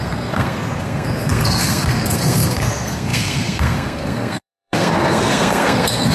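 Basketball ball bouncing on a hardwood gym floor, with rubber sneakers squeaking as players run and cut. The sound cuts out completely for a moment about four and a half seconds in, then comes back louder.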